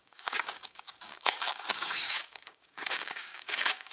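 Clear plastic wrap crinkling and crackling in irregular bursts as it is peeled off and handled, loudest about two seconds in.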